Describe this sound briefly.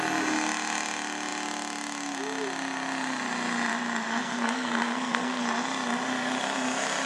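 Duramax 6.6-litre turbodiesel V8 in a pickup running hard at high revs under load as it drags a pulling sled, its pitch wavering as the truck bogs and recovers.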